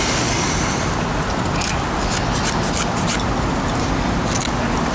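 Light, scattered clicks and scrapes of split dry wooden kindling being handled and set down, with a knife blade worked against a stick near the end.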